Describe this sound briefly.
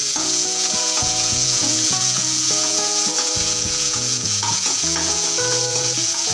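Sliced shallots and onion frying in hot oil in a nonstick kadai, a steady sizzle as they are tipped in and stirred with a spatula.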